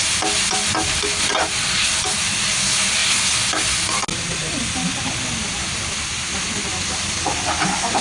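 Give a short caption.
Spatula scraping and tapping against a wok as garlic and onions fry in oil.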